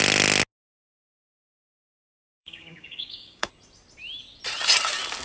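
Pneumatic jackhammer hammering rapidly, cutting off abruptly under half a second in. After a silence, faint birds chirp with one sharp click, and a short burst of noise comes near the end.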